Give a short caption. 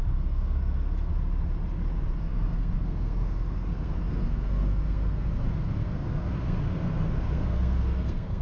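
Mercedes-Benz Atego truck's diesel engine and road noise heard from inside the cab while driving: a steady low rumble, with a few short sharp clicks late on.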